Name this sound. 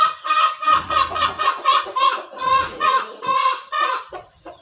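chicken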